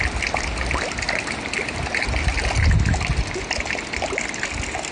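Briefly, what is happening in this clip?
A thin stream of water trickling steadily into a bronze fountain's cupped hand and spilling over it, a continuous patter of small splashes.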